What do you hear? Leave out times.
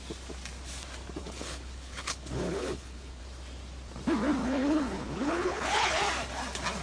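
A zipper being pulled.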